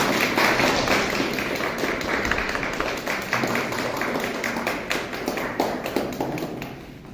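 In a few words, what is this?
clapping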